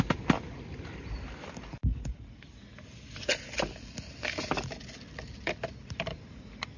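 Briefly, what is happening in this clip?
Small handling sounds of mugs, lids, a flask and a hot-chocolate sachet: scattered clicks, taps and rustles over low wind rumble on the microphone.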